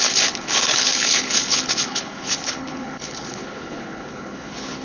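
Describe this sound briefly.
Plastic cling wrap crinkling in repeated bursts as it is pulled over a metal loaf pan and tucked around its sides.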